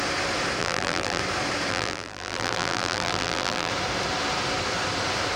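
Steady rushing air noise from a fan or air-handling unit running, which dips briefly about halfway through and then comes back.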